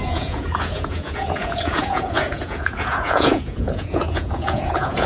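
Close-miked eating sounds of rice and curry eaten by hand: wet chewing, lip smacks and clicks, with two louder mouth sounds, one a little past halfway and one near the end.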